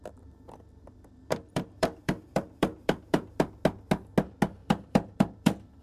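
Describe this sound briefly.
Glazing mallet tapping a uPVC glazing bead into a door's frame to clip it home over the glass.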